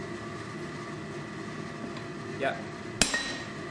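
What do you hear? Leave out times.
Hammer blows on a red-hot steel block over an anvil.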